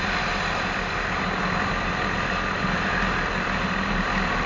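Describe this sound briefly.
Go-kart engine heard from on board under way.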